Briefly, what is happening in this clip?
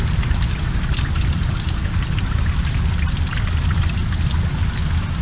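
Light rain or drips pattering in many small, irregular ticks over a steady low rumble.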